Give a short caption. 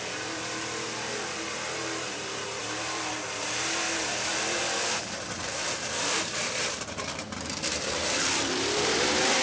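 1941 Chevy mega mud truck's engine revving hard as it churns through a mud bog, the pitch swinging up and down with the throttle.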